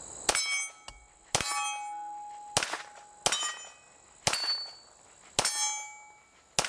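Springfield Armory 1911 DS Prodigy 9mm pistol firing steel-cased Tula ammunition, about eight shots at roughly one a second, each followed by a ringing clang from a struck steel target.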